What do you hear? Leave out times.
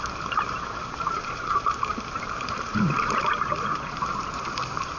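Underwater reef ambience heard through a camera housing.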